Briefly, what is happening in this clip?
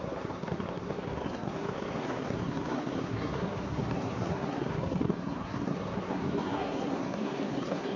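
Steady rotor and turbine noise from a Marine UH-1Y Venom helicopter turning on deck, with an MV-22 Osprey tiltrotor flying close by.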